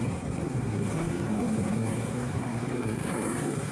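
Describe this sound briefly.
Steady outdoor street noise, the hum of road traffic and engines, with no clear single event standing out.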